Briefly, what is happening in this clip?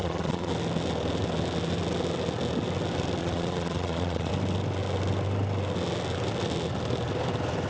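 Trail motorcycle engine running at riding speed along a dirt track, heard from on a moving bike, its note rising and falling slightly with the throttle over a steady rushing noise.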